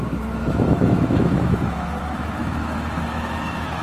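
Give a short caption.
Caterpillar 950F wheel loader's diesel engine running close by, surging in repeated bursts under load as the loader works its bucket.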